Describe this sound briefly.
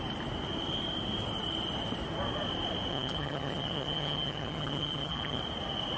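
Crickets chirping in one steady high trill.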